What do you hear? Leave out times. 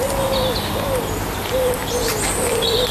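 Pigeons cooing.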